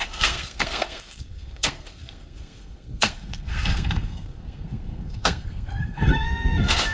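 Metal shovel blades striking and scraping stony ground in a string of sharp knocks. A rooster crows once, a long held call, about five and a half seconds in.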